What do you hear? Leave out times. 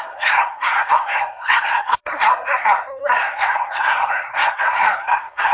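Three small dogs barking together nonstop: rapid, high-pitched, overlapping barks with hardly a pause.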